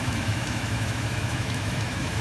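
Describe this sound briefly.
Egg and shrimp mixture frying in hot oil in a pan, a steady sizzle over a low hum.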